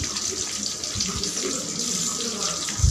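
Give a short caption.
Chopped onions, green chillies, curry leaves and spice powders frying in hot oil in a kadai with a steady sizzle.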